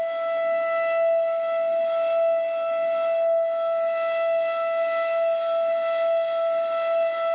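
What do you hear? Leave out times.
Two-tone radio activation tones beep briefly.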